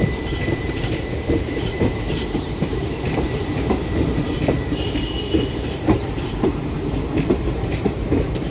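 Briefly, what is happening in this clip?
Indian Railways passenger coaches rolling past: a steady rumble with rapid, irregular clickety-clack of the wheels over rail joints.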